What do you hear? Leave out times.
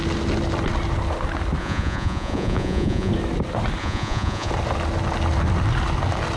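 Heavy wind buffeting the microphone from a moving car, with the car's low road rumble underneath.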